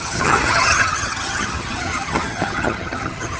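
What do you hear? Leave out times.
Several 1/10-scale electric short-course RC trucks racing, their motors whining and rising and falling in pitch as they throttle on and off over the track.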